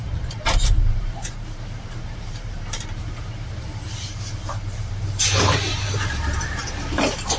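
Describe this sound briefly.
Inside a city bus: the bus's low running drone.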